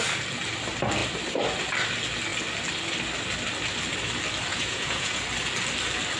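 Shredded chicken in sauce sizzling steadily in a frying pan over a gas flame, with a few light knocks in the first two seconds.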